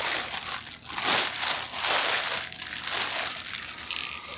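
Clear plastic packaging bag crinkling and rustling in irregular surges as it is pulled off an electric unicycle's wheel.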